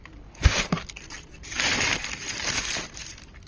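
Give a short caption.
Translucent protective wrapping crinkling and rustling in several bursts as a boxed item is handled, with three sharp knocks spread through.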